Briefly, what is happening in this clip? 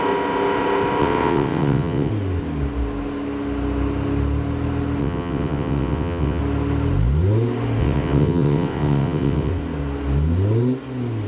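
Toyota Mark X (120 series) V6 exhaust heard at the tailpipes through an M'sRealize silent muffler during a close-proximity exhaust noise measurement.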